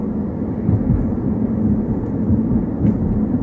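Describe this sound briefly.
Car interior noise: low engine and tyre rumble.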